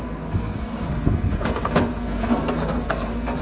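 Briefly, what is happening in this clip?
Sumitomo SH210 hydraulic excavator's diesel engine running steadily as its bucket digs into stony ground, with rocks knocking and clattering against the bucket and each other throughout.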